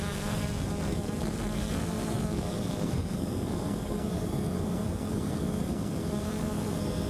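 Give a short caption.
Blade 350 QX2 quadcopter's four brushless motors and propellers buzzing steadily in flight, heard up close from the camera on the drone. The pitch wavers a little as the throttle changes.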